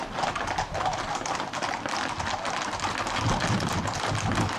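Many Camargue horses' hooves clattering on asphalt in a dense, uneven patter of strikes as the mounted group trots and canters closer. A low rumble builds and the clatter grows louder in the second half.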